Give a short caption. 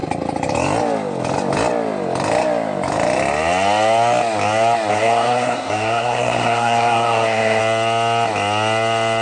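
Stihl chainsaw running and revving up and down over and over as it cuts through brush and small stems.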